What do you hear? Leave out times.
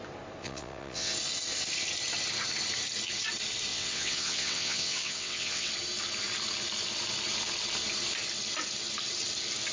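Kitchen tap running into a stainless-steel sink while a piece of sea cucumber is rinsed under the stream by hand.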